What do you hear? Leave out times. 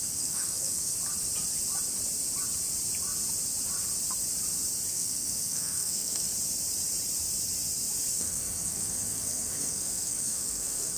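Steady, high-pitched buzzing chorus of summer cicadas.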